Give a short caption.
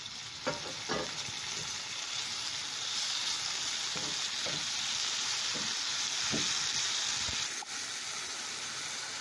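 Garlic, onion and tomato frying in oil in a nonstick pan, a steady sizzle, with a wooden spatula scraping and clicking against the pan as it is stirred.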